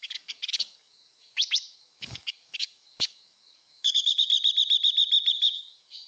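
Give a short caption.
Silver-eared mesia calling.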